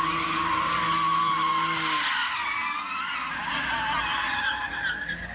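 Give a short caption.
Pickup truck doing burnouts and donuts.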